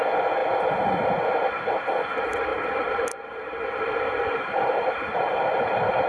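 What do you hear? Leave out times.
CB radio receiver giving a steady hiss of static.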